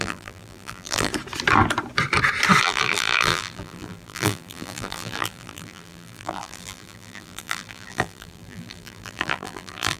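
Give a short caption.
Sticky tape being pulled off and torn, with paper rustling and small taps from handling on a tabletop.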